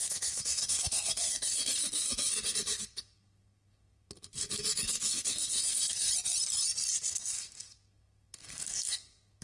Sound effects > Objects / House appliances
Subject : Sharpening a knife with a old laguiole sharpening stone (somewhat "knife blade" shaped itself.) Date YMD : 2025 July 20 Location : In a kitchen. Sennheiser MKE600 P48, no filter. Weather : Processing : Trimmed in Audacity. Notes : Recorded for Dare2025-09 Metal Friction series of dares.